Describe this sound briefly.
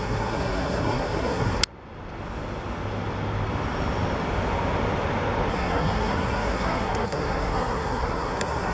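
Steady traffic noise from a busy multi-lane motorway, with cars and lorries passing.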